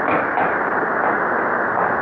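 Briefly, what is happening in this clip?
Radio-drama footsteps running off.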